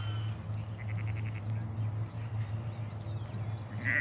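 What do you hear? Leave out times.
A flock of ewes and young lambs bleating, call after call.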